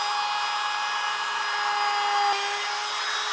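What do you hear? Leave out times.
Trim router running at speed with a steady high whine and the hiss of a round-over bit cutting the edge of a hardwood blank.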